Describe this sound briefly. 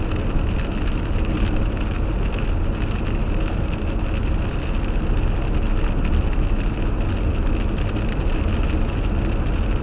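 Steady road and engine noise heard from inside a car driving at highway speed, tyres hissing on wet pavement, with light rain spattering on the windshield.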